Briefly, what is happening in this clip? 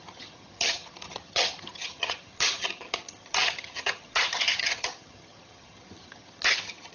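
A knife cutting and scraping the plastic shrink seal around a plastic vitamin bottle's cap.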